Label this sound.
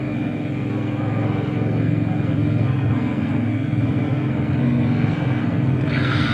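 background rumble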